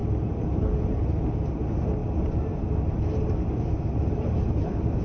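KiHa 120 diesel railcar running, heard from inside the car: a steady, loud drone of the engine and the wheels on the rails.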